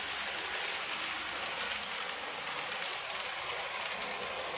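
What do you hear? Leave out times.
N-gauge KATO 381 series model train running on a plastic viaduct track: a steady motor and wheel hum grows louder as it approaches.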